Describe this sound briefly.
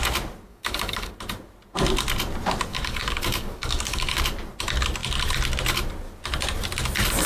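Typing on a computer keyboard: quick runs of key clicks broken by a few short pauses.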